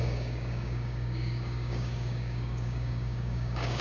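Steady low machinery hum in a tiled indoor pool room, like pool circulation or ventilation equipment running. Near the end, a soft splash as a child in a life vest slides off the edge into the water.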